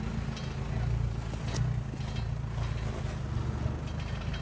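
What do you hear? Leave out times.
Toyota Hilux engine running at low revs as the truck crawls over rocks.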